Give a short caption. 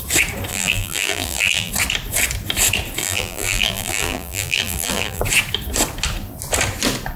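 Small hex screwdriver loosening socket-head screws and nuts through a stack of acrylic panels: a run of quick small clicks and scrapes of the driver, screws and panel.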